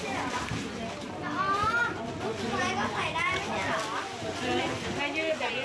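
People talking in a busy street market, some in high voices, over a steady background hubbub of the crowd.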